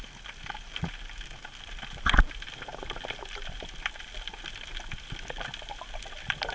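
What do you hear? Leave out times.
Water sloshing and gurgling on an underwater camera's housing.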